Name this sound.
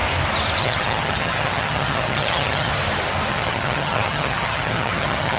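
forest ambience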